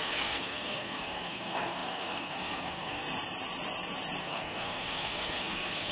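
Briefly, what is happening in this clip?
Band saw running with its blade cutting through a block of rosewood, giving a steady high-pitched hiss.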